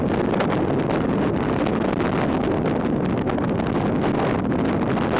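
Wind rushing over a microphone held out of a moving passenger train's window, over the steady running noise of the train on the track.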